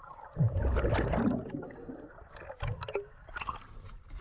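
Water splashing and sloshing around the camera as it comes up through the sea surface, with the loudest surge about a second in and a smaller one near three seconds.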